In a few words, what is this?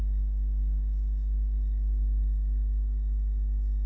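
electrical hum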